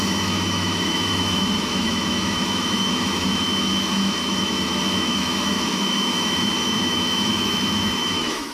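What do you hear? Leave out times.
Pressure washer running, its lance jetting water onto an alloy wheel to rinse it: a steady motor hum and a high whine under the hiss of the spray.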